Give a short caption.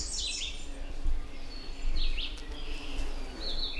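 Wild songbirds chirping and calling, many short notes scattered throughout, over a steady low rumble.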